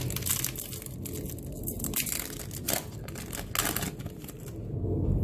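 Foil Yu-Gi-Oh booster pack wrapper crinkling and tearing as it is twisted open by hand, a run of short crackles.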